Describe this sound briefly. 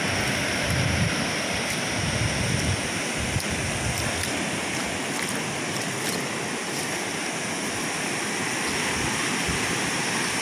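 Ocean surf breaking on an offshore reef, a steady wash of noise.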